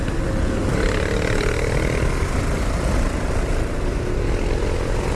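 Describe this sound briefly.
Honda XL 600 single-cylinder four-stroke engine running steadily under way at road speed, with wind rushing over the microphone.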